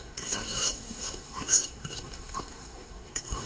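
Cutlery scraping and clinking on a plate as a man eats, with a sharper clink a little under two seconds in.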